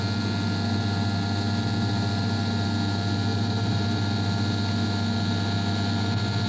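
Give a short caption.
Steady electrical hum and hiss of a TIG (gas tungsten arc) welding set running an arc at about 125 amps on thick stainless steel.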